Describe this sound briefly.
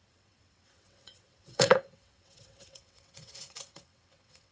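Handling noise.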